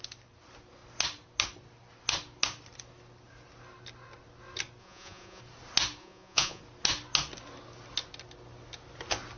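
Click-type torque wrench, set to 150 inch-pounds, clicking sharply as it reaches torque on the lifter block bolts of a Harley-Davidson Evo crankcase. The clicks come singly and in quick pairs at irregular intervals.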